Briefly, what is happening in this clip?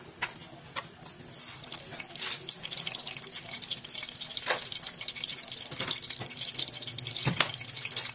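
Hands working dry rice paper wrappers and spring-roll filling on a wooden cutting board.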